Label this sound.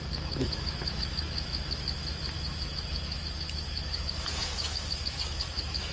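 insect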